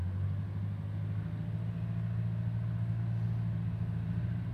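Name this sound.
engine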